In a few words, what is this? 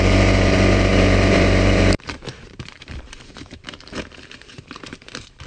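air compressor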